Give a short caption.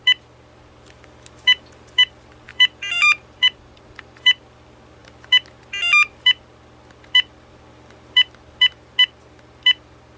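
Vtech CS6124 cordless handset's key-press beeps as its settings menu is scrolled, about thirty short, sharp beeps at uneven intervals.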